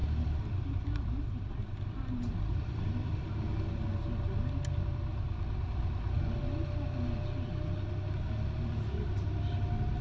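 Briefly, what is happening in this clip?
Cabin running sound of an Isuzu Erga city bus under way: a steady low diesel drone with road noise.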